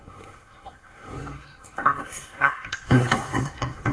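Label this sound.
backpack handling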